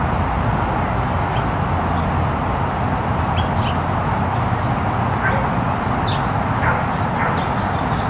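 Steady outdoor background rumble and hiss, with a few short, faint, high chirps scattered through it.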